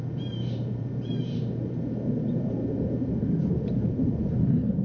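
Low, steady rumble of distant fighter jets flying overhead, growing louder from about two seconds in.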